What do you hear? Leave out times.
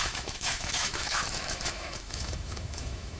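Trading cards handled and flicked through by hand.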